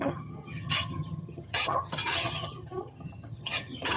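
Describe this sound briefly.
Chickens clucking, with a few short clatters of dishes and utensils.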